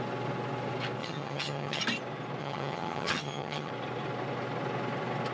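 Farm tractor engine idling steadily, with a few sharp metal clicks and clanks as the chisel plow's hitch pins and top link are worked loose to unhook it.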